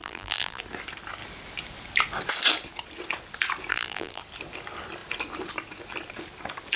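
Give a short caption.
Close-miked eating of catfish head by hand: steady chewing, lip smacks and small wet clicks.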